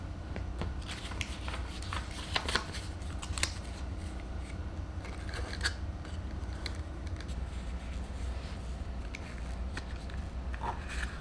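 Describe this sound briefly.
Rolled paper banknotes slid into clear plastic tubes and set down in a row: scattered light clicks, taps and rustles of plastic and paper.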